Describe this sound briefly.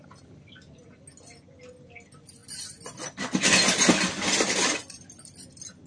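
Miniature stainless-steel toy kitchen utensils clinking and tapping as they are handled and set down on a wooden table, in scattered light clicks.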